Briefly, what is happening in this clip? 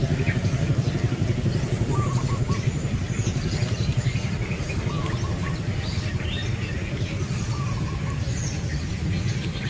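Outdoor woodland ambience.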